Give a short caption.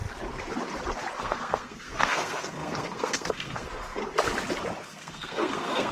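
Canoe paddles stroking and splashing through a shallow creek, water swishing along the hull.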